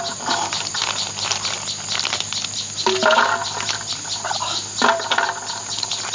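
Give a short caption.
Insects trilling steadily in the background, with sharp clicks and knocks as snail shells are handled on a grill grate.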